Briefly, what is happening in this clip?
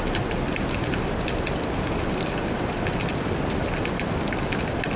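Underwater ambience over a rocky seabed, heard through an action camera's waterproof housing.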